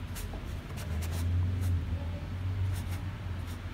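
Ink brush dabbing and dragging on paper: a series of short, faint, scratchy strokes of the bristles against the paper, over a low steady hum.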